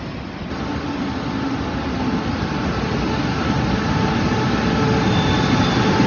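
Taiwan Railway passenger train running through an underground station without stopping, its rumble and a steady whine growing steadily louder as it approaches.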